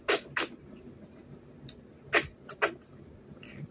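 Short, sharp sucking smacks at the lips as cooked snails are sucked out of their shells: two loud ones near the start and a quicker cluster of three a little past the middle.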